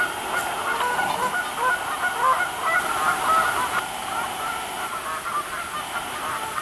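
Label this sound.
bird flock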